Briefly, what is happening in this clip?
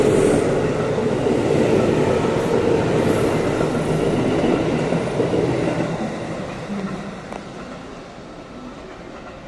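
JR West 221 series electric train running out past the platform, its traction-motor whine rising in pitch as it gathers speed over wheel and rail noise.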